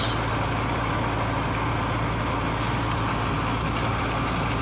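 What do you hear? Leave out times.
A steady, unbroken low drone of a running engine, with an even rushing noise over it.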